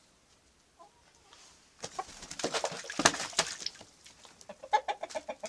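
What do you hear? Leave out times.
Chickens clucking in short scattered notes.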